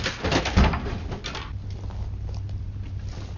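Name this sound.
pickaxe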